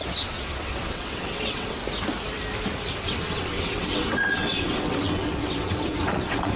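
Scattered short bird chirps over a steady outdoor background noise, with a few light knocks in the second half.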